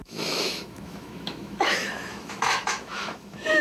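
A woman crying: breathy sobs and gasps, a few sharp clicks of movement around the middle, and a wavering, pitched crying wail near the end.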